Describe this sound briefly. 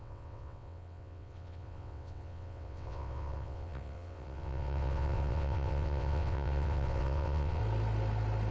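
Diesel engines of a Swaraj tractor and a JCB backhoe loader running.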